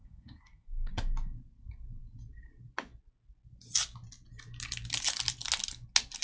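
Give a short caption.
Foil trading cards being handled: a dry rustling and clicking of card stock sliding against card stock.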